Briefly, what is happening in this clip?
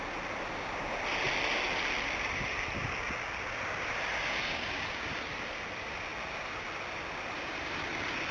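Steady rushing hiss of a wet, rainy city street, swelling and fading several times.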